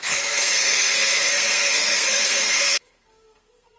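Bathtub faucet running hard, a loud steady rush of water that starts suddenly and cuts off abruptly about three seconds in.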